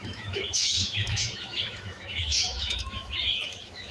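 Newborn kittens mewing: several short, high-pitched squeaks, the loudest about a second in.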